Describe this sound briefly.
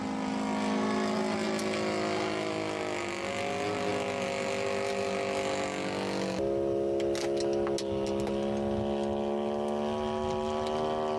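Model airplane's Evo 35 engine running steadily in flight.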